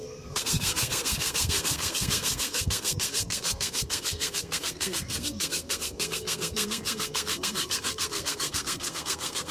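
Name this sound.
shoe brush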